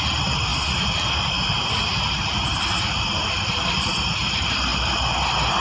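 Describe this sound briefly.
Steady, shrill chorus of night insects.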